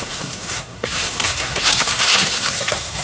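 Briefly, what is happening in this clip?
Corrugated cardboard shipping box being opened by hand: flaps scraping and crackling as an inner product box slides against them, over the low rumble of a car driving.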